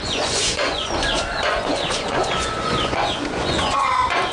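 Chickens clucking, a run of short calls falling in pitch, several overlapping and repeating throughout.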